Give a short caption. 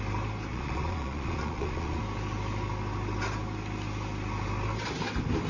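Diesel engine sound running steadily, the kind laid over toy tractor play.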